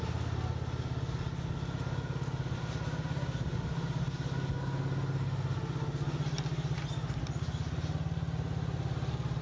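Small motor vehicle engine running steadily at close range, with a fast, even pulsing beat.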